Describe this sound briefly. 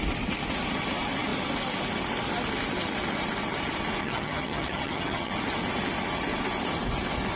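Kartar 4000 combine harvester running steadily while its unloading auger pours wheat grain into a trolley: a steady machine drone with the hiss of falling grain.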